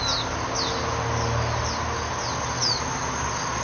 Lane TaoMi, Puli Township - A small village in the evening
Goose calls, Traffic Sound, Insect sounds, A small village in the evening
Zoom H2n MS+XY